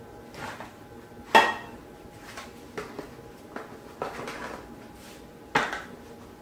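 A knife, a metal baking pan and plastic food containers knocking and clinking as food is cut and packed into portions. Light scattered clicks, with a louder clink about one and a half seconds in and another about five and a half seconds in.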